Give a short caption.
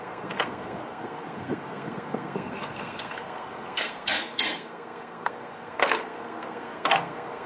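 Pneumatic rivet gun setting pop rivets in the bottom molding rail, in short sharp bursts.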